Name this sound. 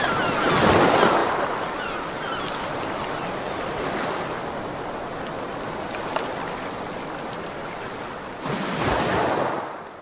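sea waves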